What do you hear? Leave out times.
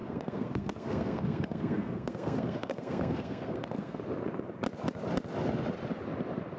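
A 49-shot 'Breakout' garden firework cake firing shot after shot with no break: a dense, loud run of sharp bangs, with the crackle of silver glitter and dragon-egg effects.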